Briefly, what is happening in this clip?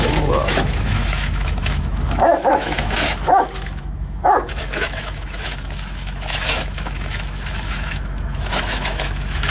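Blue masking tape being peeled off a truck wheel and crumpled in the hands, a dense crackling and crinkling. A few short yelps stand out, with a steady low hum underneath.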